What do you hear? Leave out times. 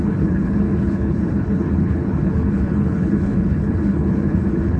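Airliner engines idling steadily, heard from inside the cabin, a constant hum with a few held tones that does not rise or fall while the aircraft waits on the ground.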